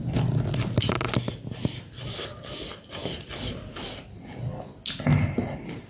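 Close-up chewing of a mouthful of dry beef and rice, a run of short wet mouth sounds. A cluster of sharp crunchy clicks comes just under a second in, and another sharp sound about five seconds in.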